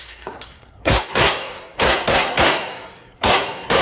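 Seven pistol shots fired in quick strings, two, then three, then two, about a third of a second apart within each string. Each shot has a long ringing echo off the concrete-block walls and low ceiling of the covered bay.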